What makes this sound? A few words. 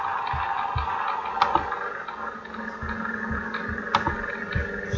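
computer mouse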